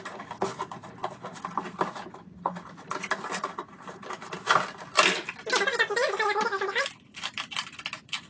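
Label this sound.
scissors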